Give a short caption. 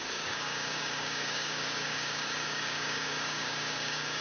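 Generac 4000XL generator engine running from low idle as an electric hot-air gun is switched on as a load: the engine note changes as the load hits.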